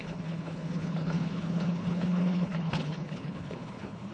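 7¼-inch gauge miniature railway locomotive running with a steady low hum that fades about three and a half seconds in, with a sharp click about three seconds in.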